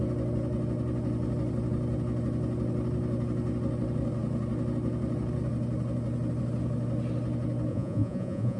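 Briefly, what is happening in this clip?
Round-column Rong Fu-type mill-drill running steadily, its spindle turning a spiral end mill as it mills a flat onto a steel bolt shaft. It makes a steady motor hum with a few fixed tones.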